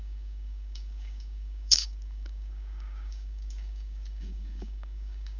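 Steady low electrical hum under the recording, with a few faint ticks and one short, sharp click about one and a half seconds in.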